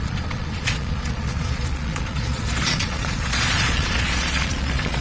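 Bubble wrap crinkling and foam packing peanuts rustling as bubble-wrapped parts are lifted out of a shipping box, loudest a little past the middle, with one sharp click about three seconds in. A steady low hum runs underneath.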